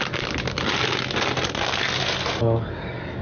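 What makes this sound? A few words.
crisp packet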